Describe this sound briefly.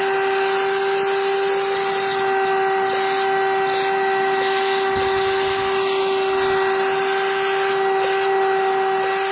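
MEIYOU cordless handheld vacuum cleaner running: a steady motor whine over a rush of air.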